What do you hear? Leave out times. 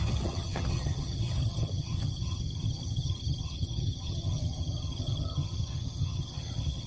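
Insects chirring steadily in a high, fast-pulsing trill.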